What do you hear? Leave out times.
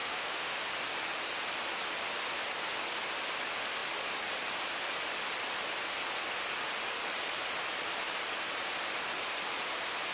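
Intense, constant rain falling on the leaves of mango and papaya trees: a steady, even hiss with no single drops standing out.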